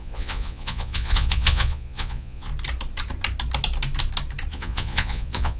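Computer keyboard typing: a quick, irregular run of key clicks as a username and password are entered, over a low steady hum.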